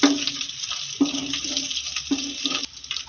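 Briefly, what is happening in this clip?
Prawns sizzling in hot oil in an aluminium kadai, with a steel ladle repeatedly clicking and scraping against the pan.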